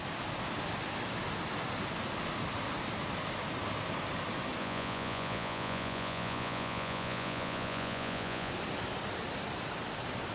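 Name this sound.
waterfall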